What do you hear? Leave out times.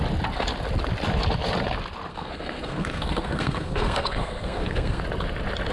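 Mountain bike riding down a rocky natural trail: tyres crunching over loose stones with a dense, irregular clatter of chain and frame.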